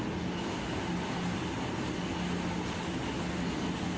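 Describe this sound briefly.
Corn mill running while grinding corn: a loud, steady mechanical drone with a constant low hum that does not change.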